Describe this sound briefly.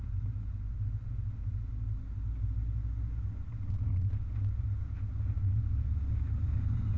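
BMW 420 convertible driving with its top down: a steady low rumble of engine, road and wind noise that rises and falls slightly with the drive.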